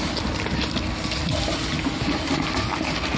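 Goats eating a dry feed mix from a plastic feed pan: a steady patter of small, irregular crunches and clicks from chewing and from muzzles knocking the feed about in the pan.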